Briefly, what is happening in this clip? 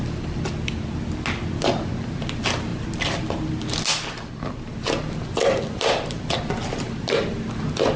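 Thick pink slime being stretched, pressed flat under the palms and poked by fingers.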